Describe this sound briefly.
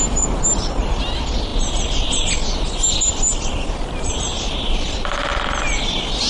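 Forest ambience of many small birds chirping and singing over a steady low rumble.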